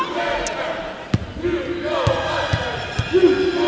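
A basketball bouncing on the court, about four dribbles less than a second apart in the second half, under voices in the arena: a free-throw shooter dribbling before her attempt.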